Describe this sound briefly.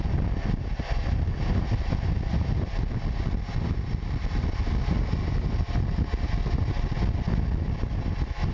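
Kawasaki Ninja 400's parallel-twin engine running at steady cruising speed, mixed with a heavy low rush of wind and road noise from riding.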